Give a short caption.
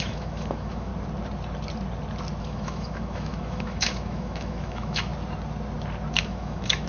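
Close-miked eating.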